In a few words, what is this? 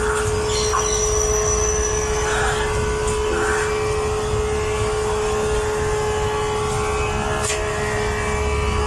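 marker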